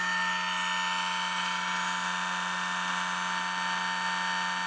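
Brushless motor dyno driven by a Castle ICE2 HV160 ESC at 50% throttle under a 40 A load, running with a steady whine made of several fixed pitches, one low and the rest higher.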